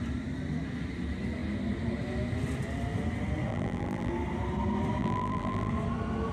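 London Underground District line train pulling out of the platform, its traction motors giving a whine of several tones that climb steadily in pitch as it accelerates, over a low rumble that grows louder.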